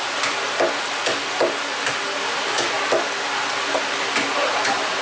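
Fishmonger's hands and knife working over sea bass scraps at the cleaning sink and block, making irregular clicks and knocks about twice a second over a steady hiss.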